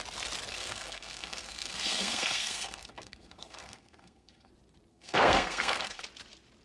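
A rushing noise that swells and then cuts off, followed a second later by a single loud crash that dies away within about a second.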